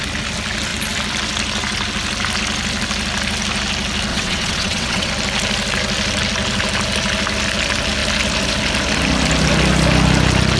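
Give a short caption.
Hot oil sizzling steadily as water snakes deep-fry in a wok.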